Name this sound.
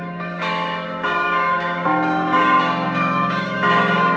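church bells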